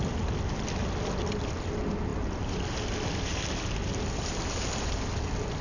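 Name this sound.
waves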